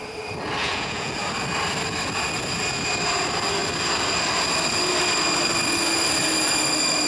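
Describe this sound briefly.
81-71M metro train arriving at the platform.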